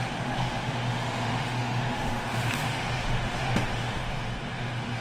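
Bentley Continental GT's W12 engine idling with a steady, even low drone. A single sharp click comes about three and a half seconds in.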